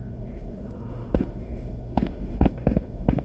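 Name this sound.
phone typing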